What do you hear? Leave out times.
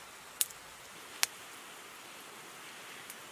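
Wood campfire burning.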